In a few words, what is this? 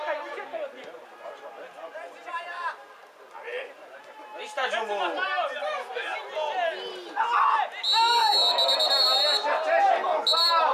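whistle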